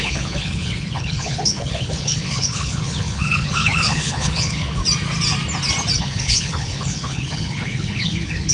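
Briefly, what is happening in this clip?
Chorus of many caged songbirds, among them canaries, chirping and twittering without pause, with a few lower clucking calls from chickens and a steady low rumble underneath.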